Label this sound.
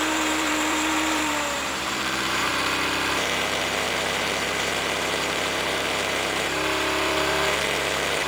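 electric motor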